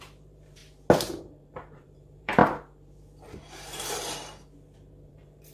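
Bowls being picked up and set down on a kitchen worktop: two sharp knocks about a second and a half apart with a few lighter clicks, then a softer scrape lasting about a second as a small ceramic bowl slides across the counter.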